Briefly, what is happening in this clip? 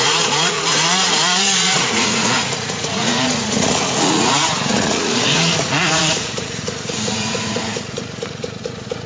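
Dirt bike engine revving up and down repeatedly as the rider throttles across a sandy track, the pitch rising and dropping again and again.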